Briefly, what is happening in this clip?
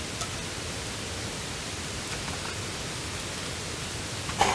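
Steady hiss of food frying in a pan on a camp stove.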